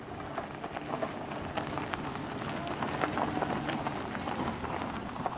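Minivan rolling slowly over a gravel drive, its tyres crunching and popping small stones in a dense crackle that grows louder as it passes close.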